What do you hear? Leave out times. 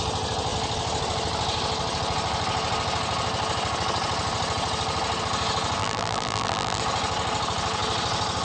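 Engine of a wooden long-tail river boat, running steadily under way.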